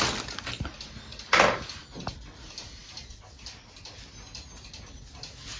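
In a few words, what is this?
plastic bag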